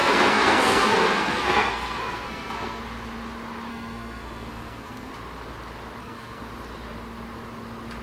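Tobu 10030-series electric train heard from inside the car: loud rolling and running noise that drops away sharply about one and a half seconds in, leaving a quieter low hum with a thin steady whine.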